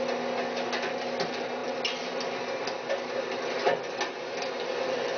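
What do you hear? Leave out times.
FAUN Powerpress rear-loader's packer mechanism running with a steady hydraulic hum while the blade crushes wooden furniture in the hopper, with many sharp cracks and snaps of breaking wood.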